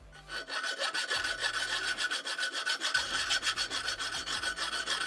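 Hand file rasping back and forth along the edge of a metal gauge frame, a quick, continuous run of strokes that starts about half a second in.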